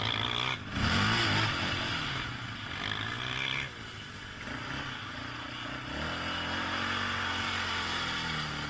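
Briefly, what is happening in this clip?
Quad (ATV) engine running under changing throttle, its pitch rising and falling as the bike rides over rough ground.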